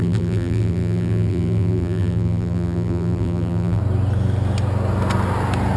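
A steady low drone from an idling engine or motor, with a few faint light clicks of a screwdriver bearing on a stripped Phillips screw in an aluminium door-sill trim plate.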